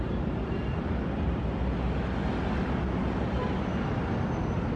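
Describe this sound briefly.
CC206 diesel-electric locomotive running as it moves through the station tracks, a steady rumble mixed with dense outdoor noise.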